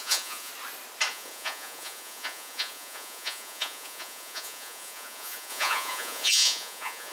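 A pair of budgerigars making soft, irregular clicks and ticks, a few a second, with one much louder, sharp chirp about six and a half seconds in.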